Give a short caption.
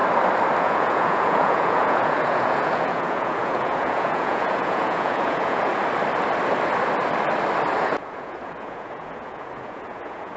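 Steady rushing of river current flowing with foam close to the camera.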